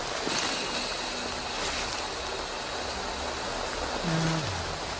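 Heavy rain falling on rainforest foliage, a steady dense hiss.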